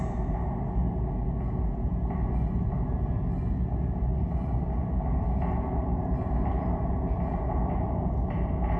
Old suspension bridge, Fort Calgary Park mainstays
mainstay cables of the small pedestrian suspension bridge recorded with contact mics